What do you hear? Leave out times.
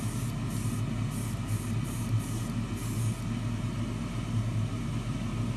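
Airbrush spraying metallic lacquer in thin mist coats.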